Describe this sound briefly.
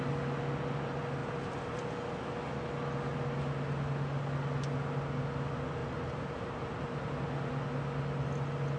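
Honda engine idling steadily with a low hum.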